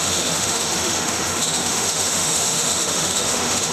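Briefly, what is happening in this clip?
VST Shakti 9054 DI tractor's Kirloskar diesel engine running under load while driving a thresher, with the thresher's dense, steady mechanical noise.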